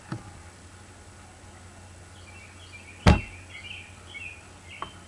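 A single sharp thump a little over three seconds in, with lighter clicks before and after it, and birds chirping.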